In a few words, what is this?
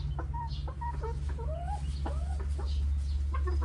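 chicken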